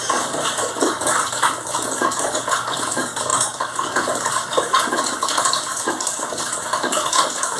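Water falling through a leaking plaster ceiling and splashing steadily onto the floor below, a constant irregular patter of many drops and streams.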